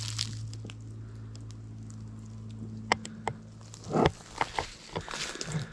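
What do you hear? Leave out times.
Footsteps crunching and crinkling through dry leaf litter and pine needles.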